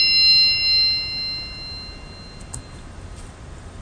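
A bell-like 'bing' cue chime ringing out with several clear high tones and fading away over about three seconds: the quiz's signal to pause and write down an answer.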